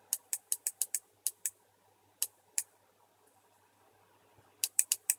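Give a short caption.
The snap contact of an opened-up Siemens washing-machine pressure switch (pressostat) clicking as it is pressed by finger.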